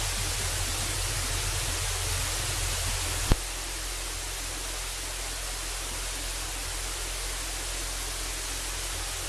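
Loud, steady hiss and electrical hum from a live-cam audio feed. There is a click about three and a half seconds in, where the hiss drops a little in level.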